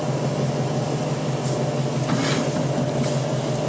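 Minced meat cooking in a little water in a frying pan on a gas burner turned up high, over a steady low hum. There is a brief scrape about two and a half seconds in.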